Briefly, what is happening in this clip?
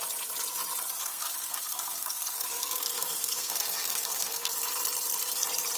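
Bath tap running, water pouring steadily into a filling bathtub.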